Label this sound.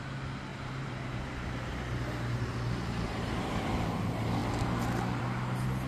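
vehicle engine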